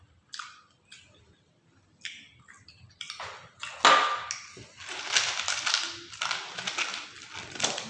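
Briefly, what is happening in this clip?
Close-up eating and table-handling noises: scattered small clicks and smacks.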